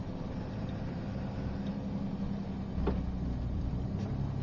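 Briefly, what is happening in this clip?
Five-ton truck's engine running, heard from inside the cab: a steady low drone with road rumble.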